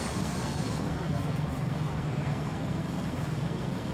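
Steady low mechanical hum, with a thin high-pitched whine during the first second.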